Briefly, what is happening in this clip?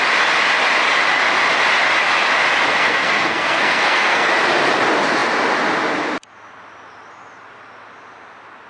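ICE high-speed electric train passing along the track below.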